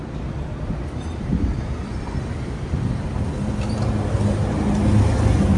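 Low street traffic rumble, then a Dodge Dakota pickup truck's engine humming and growing louder over the last couple of seconds as the truck pulls up close alongside.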